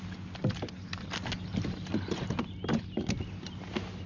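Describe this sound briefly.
Irregular knocks and clacks on a plastic pedal kayak as a freshly caught pickerel is handled and unhooked from a frog lure.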